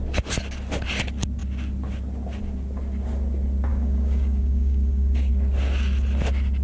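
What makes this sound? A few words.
engine handling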